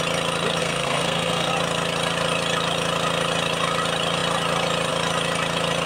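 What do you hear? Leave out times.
Engine of a water pump running steadily at one constant speed, pumping water out of a pond.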